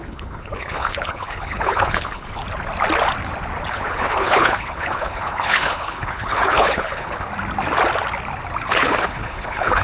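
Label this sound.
stream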